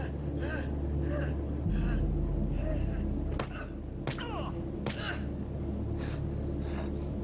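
A steady low rumble in a film soundtrack that deepens a little before the middle, with faint short repeated sounds above it and three sharp cracks a little after the middle.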